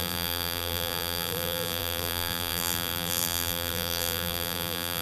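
Scale RC hydraulic excavator's pump running with a steady whine, one held tone, as the bucket works through sand and gravel. A few faint scratchy sounds come about two and a half seconds in.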